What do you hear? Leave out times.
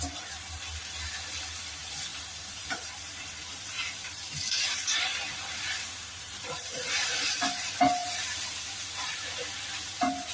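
Stir-fry sizzling in a stainless steel frying pan as a spatula stirs it, with a steady hiss and scattered sharp clinks of the spatula against the pan.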